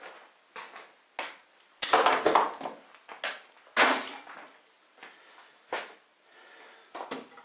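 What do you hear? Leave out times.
Wooden parts being handled and fitted into a plywood drawer.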